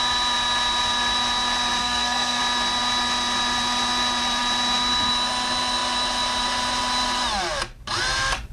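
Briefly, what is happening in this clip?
Power drill with a 1/16-inch bit running steadily, drilling pilot holes into painted wooden window molding.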